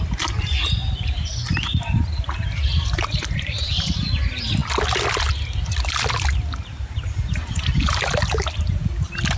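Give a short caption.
Hands sloshing and swishing through shallow muddy water.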